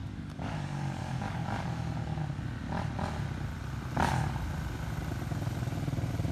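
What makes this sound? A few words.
dirt bike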